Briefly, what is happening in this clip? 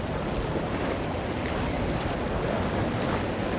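Motor yachts under way: a low steady engine hum under the rush of bow wash and surf, with wind buffeting the microphone.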